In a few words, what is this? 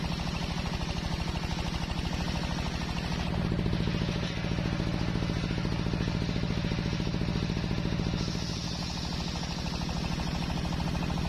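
circular saw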